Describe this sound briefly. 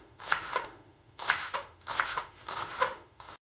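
Kitchen knife chopping fresh coriander on a wooden cutting board, a string of irregular chops.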